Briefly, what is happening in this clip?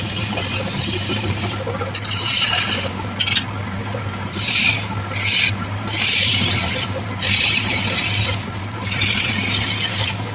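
Wooden spoon blank spinning on a motor-driven woodturning lathe, a hand tool scraping against the turning wood in repeated short strokes over the steady hum of the electric motor.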